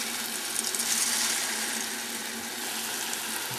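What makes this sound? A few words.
frying food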